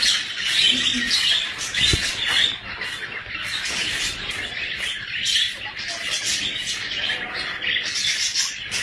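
Small birds chirping busily and continuously: many quick, high chirps overlapping with no break.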